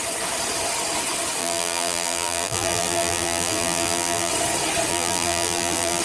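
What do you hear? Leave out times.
Large horizontal band sawmill running, its blade cutting through a log: a steady hum with a continuous hiss.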